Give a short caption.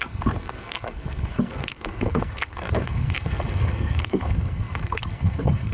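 Wind rumbling on the microphone, with many irregular sharp clicks and knocks from handling in a wooden boat.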